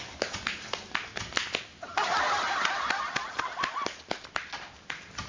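Quick running footsteps slapping on a paved road, a few steps a second. About two seconds in, a dense rush of noise comes in for about two seconds.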